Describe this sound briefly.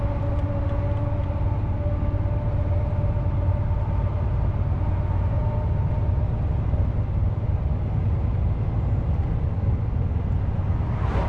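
A truck's diesel engine and road noise heard from inside the cab while driving: a steady low rumble with a faint whine that drifts up and down.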